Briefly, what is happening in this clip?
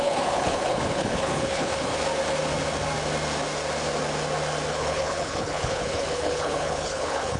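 Railway passenger coaches rolling along the track, a steady rush of wheel and rail noise with a faint steady tone running through it.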